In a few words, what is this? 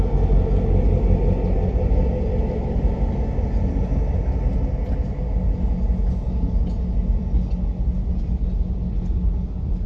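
diesel locomotive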